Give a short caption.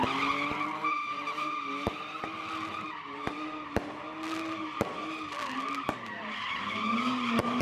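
Car tires squealing without a break while the engine revs up and down over and over, as a car spins donuts.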